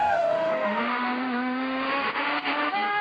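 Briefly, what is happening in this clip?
Rally car engine revving hard, its note climbing and falling with throttle and gear changes.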